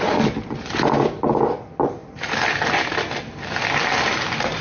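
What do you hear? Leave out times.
A hardened baked clay crust around a whole chicken is broken apart by hand.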